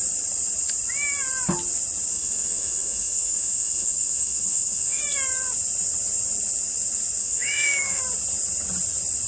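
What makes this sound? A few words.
cat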